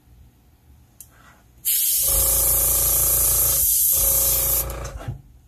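Airbrush spraying ink: a loud steady hiss of air for about three seconds, with the air compressor's motor humming underneath from just after the hiss starts until shortly after it stops.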